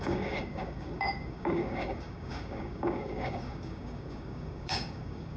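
Metal catch cup of a Timemore Sculptor 078 coffee grinder being set against its magnetic mount and taken off again: about six sharp metallic clicks and clinks, each with a short ring, the loudest about four and a half seconds in.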